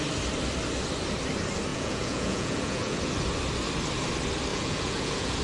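Floodwater rushing down a street: a steady, even rushing noise.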